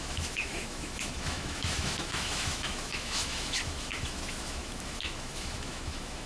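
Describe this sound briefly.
Puppy mouthing and chewing on a person's fingers in play: scattered small, sharp clicks and squeaky ticks of teeth and mouth, about a dozen over the stretch.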